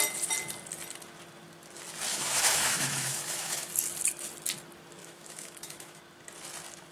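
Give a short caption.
A knife cutting soft cooked potato on a glass plate, the blade clicking and tapping against the glass in quick irregular strokes.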